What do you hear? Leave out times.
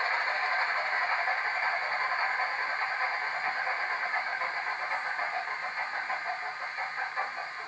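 Bachmann Class 25 model locomotive's DCC sound decoder playing a diesel engine sound through the model's small speaker, thin and with little bass.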